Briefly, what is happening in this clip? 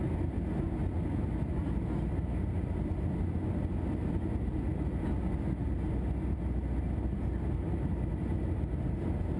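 Steady roar of an Airbus A321's jet engines and rushing air heard inside the cabin during the climb after takeoff, deep and unchanging.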